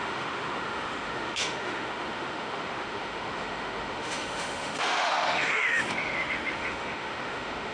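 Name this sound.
firecracker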